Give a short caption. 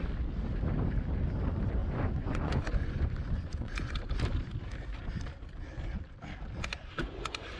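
Wind buffeting the microphone of a camera mounted on a cross-country mountain bike, over tyre noise on loose rocky dirt. Frequent sharp clicks and rattles come from the bike jolting over rocks.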